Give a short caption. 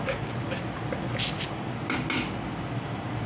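Blender jar, silicone spatula and steel pot knocking together as sweet potato paste is scraped out of the jar into the milk: a string of about a dozen short, sharp taps and clicks at uneven intervals.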